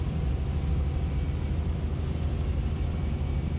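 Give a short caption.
Helicopter engine and main rotor running steadily in cruise, heard from inside the cabin as a loud, even drone with a strong low hum.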